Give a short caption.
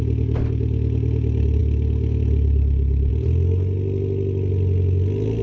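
Mitsubishi Lancer Evolution X's turbocharged 2.0-litre four-cylinder running through an HKS Hi-Power 409 exhaust. It idles steadily.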